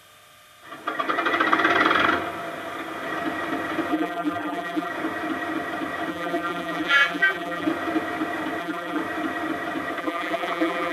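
Simulated Class 37 English Electric diesel sound from a model locomotive's Loksound Select decoder, played through an EM1 speaker with a bass-reflex enclosure. A sudden loud engine start comes about half a second in and settles within a couple of seconds into a steady idle, with a brief higher chirp midway.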